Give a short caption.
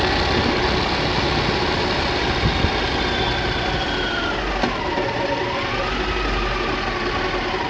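Triumph Thunderbird motorcycle engine running under way on a slow ride.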